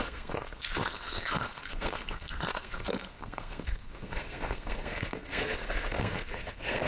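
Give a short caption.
Biting and chewing a block of ice coated in matcha powder: a dense, continuous run of crisp crunches as pieces break off between the teeth.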